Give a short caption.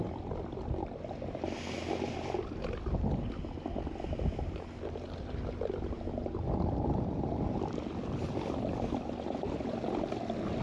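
Wind buffeting the microphone and choppy water against a kayak hull, with a steady low hum underneath from a side-mounted Watersnake TS24 24-lb-thrust electric trolling motor driving the kayak along.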